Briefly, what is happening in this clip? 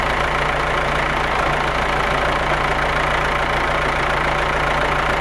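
Tractor engine running steadily at idle.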